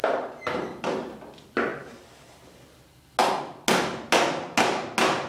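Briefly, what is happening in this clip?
Body hammer tapping a welded-in sheet-metal patch panel against a dolly held behind it.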